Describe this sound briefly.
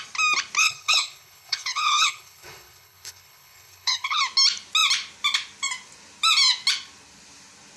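A dog's squeaky toy ball squeaking in quick runs as the dog bites down on it. There are two bursts of rapid squeaks.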